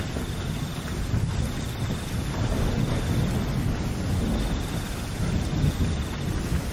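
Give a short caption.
Steady rain with a low rumble.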